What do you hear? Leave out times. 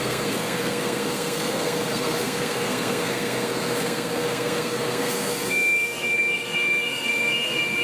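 Steady machinery noise of a corrugated-box handling line with roller conveyors, over a constant hum.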